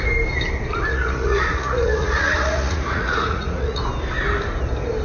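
Birds calling: short, low cooing notes that rise and fall, repeating about once a second, with chirping above them.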